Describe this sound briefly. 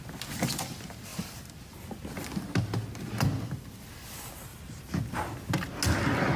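Scattered knocks and thuds of a large hard-sided trunk and cardboard boxes being carried, set down and shifted on a wooden stage floor.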